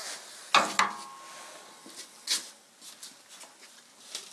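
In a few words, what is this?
cordless drill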